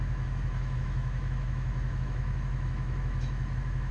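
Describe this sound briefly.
1996 bucket truck's engine running steadily, with a low hum, a constant higher tone and a few faint ticks.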